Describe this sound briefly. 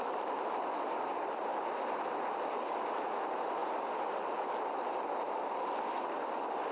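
Train in motion: a steady, even running noise that holds at the same loudness throughout, with no distinct clicks or horn.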